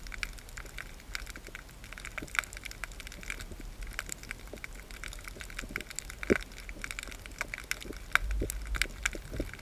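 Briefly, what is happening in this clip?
Underwater ambience among pier pilings: irregular sharp clicks and crackles, a few louder snaps among them, over a steady faint hiss.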